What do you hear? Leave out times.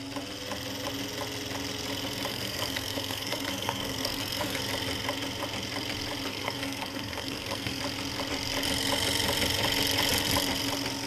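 Brother Window-Matic sewing machine running on its motor to wind a bobbin: a steady whine with fast, regular mechanical ticking.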